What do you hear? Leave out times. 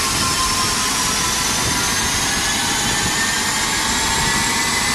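GE90-115B turbofan engine spooling up during a ground run-up after a water wash, which clears water from the engine core.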